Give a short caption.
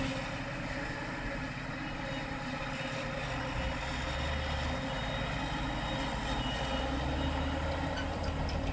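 Self-propelled forage harvester chopping grass while the tractors pulling its forage trailers run alongside. Engines and chopping drum make a continuous steady mechanical hum over a low rumble.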